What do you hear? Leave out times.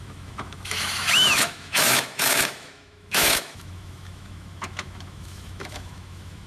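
Cordless power tool driving a socket to run down and tighten the new engine side mount's bolts.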